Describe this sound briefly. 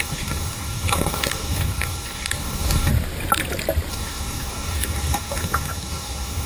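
Muffled low rumble of water moving past a waterproof camera housing held underwater from a moving kayak, with scattered sharp clicks and knocks.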